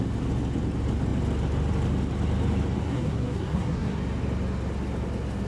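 Pickup truck's engine running steadily as the truck drives across a field, a low even hum under rough rushing noise.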